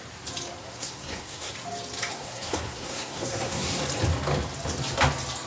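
Water running, with scattered clinks and knocks; it starts less than half a second in and grows louder toward the middle.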